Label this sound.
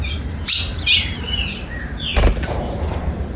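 ultramarine grosbeak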